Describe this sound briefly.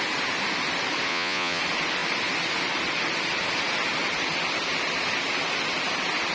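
Heavy rain falling steadily, a dense, even hiss that holds at one level without a break.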